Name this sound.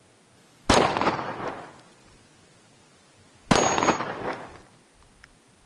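gunshot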